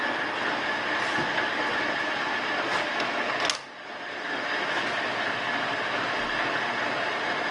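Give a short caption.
Metal lathe running with its chuck spinning, a steady mechanical noise with a constant high whine.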